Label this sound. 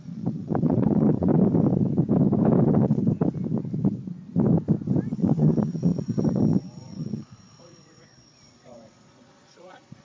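RC plane motor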